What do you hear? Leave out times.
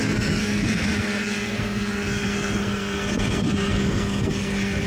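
Small homebuilt open-frame single-seat helicopter running in a hover, its piston engine and two-blade rotor making a steady drone.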